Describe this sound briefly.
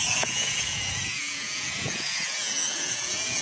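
Radio-controlled rock crawler driving over dirt and rocks: its electric motor and gears whine, with gravel crunching under the tyres.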